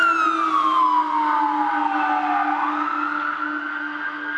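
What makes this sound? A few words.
fire engine siren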